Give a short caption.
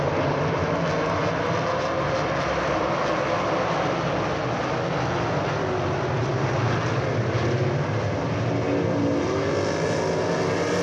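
A pack of USAC Silver Crown race cars running around a dirt oval, their engine notes rising and falling as the cars come past and pull away.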